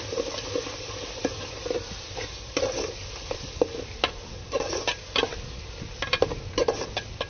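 A ladle stirring masala and curd frying in a metal pot, scraping and knocking against the pot again and again over a steady sizzle.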